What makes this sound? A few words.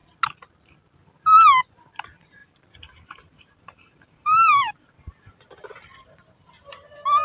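monkey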